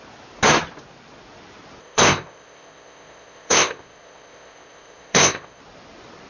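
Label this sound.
center punch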